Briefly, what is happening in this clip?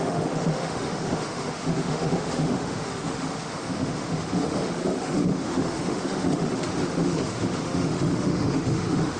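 Thunderstorm: rain falling steadily with thunder rumbling almost without a break.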